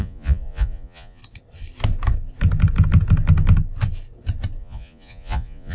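Typing on a computer keyboard: irregular single key clicks, with a quicker run of keystrokes from about two to three and a half seconds in.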